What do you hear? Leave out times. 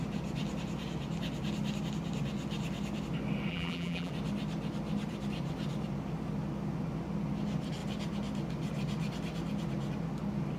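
Plastic model-kit part being rubbed back and forth on a fingernail buffing block.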